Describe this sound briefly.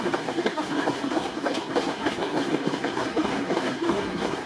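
Train rolling past, its wheels clattering steadily over the rails.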